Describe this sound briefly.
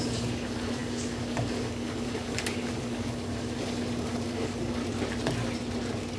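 Macaroni and cheese bubbling and being stirred in a stainless steel saucepan.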